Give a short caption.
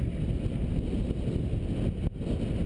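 Wind buffeting the microphone and tyre rumble from a mountain bike coasting down a paved road.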